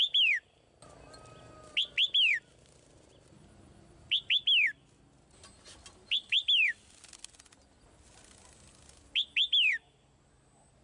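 Female red-whiskered bulbul singing in its cage: five short phrases, roughly two seconds apart, each of three quick notes sliding down in pitch.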